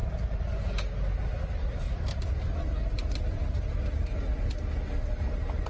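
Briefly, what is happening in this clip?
Coach bus heard from inside while driving: a loud, steady engine and road rumble with scattered light clicks and rattles.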